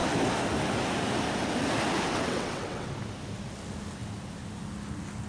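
Sea wave washing up the beach in a sheet of hissing foam, loud for the first two and a half seconds, then settling to a softer wash as it spreads over the sand.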